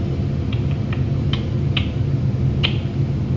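A handful of faint, sharp light clicks, about five, scattered over a low steady hum.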